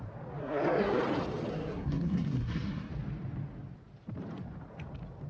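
Artillery shell explosion about half a second in, with a falling tone at its start and a rumble that dies away over about two seconds, followed by a few scattered sharp cracks.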